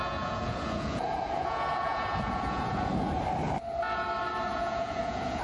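Japanese commuter train horns sounding over the rumble of the approaching trains, in several short blasts of steady layered tones that change abruptly about every two seconds as one horn gives way to another.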